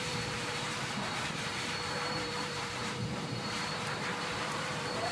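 Steady whooshing drone of an electric fan motor running, with a thin steady whine in it. Faint snips of grooming scissors cutting the hair on a dog's paw come through now and then.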